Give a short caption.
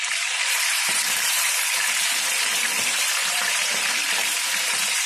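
Chicken pieces frying in hot oil in a pan.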